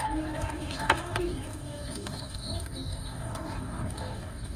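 A brood of ducklings peeping as they feed from a dish in a metal basin. There is a sharp click about a second in.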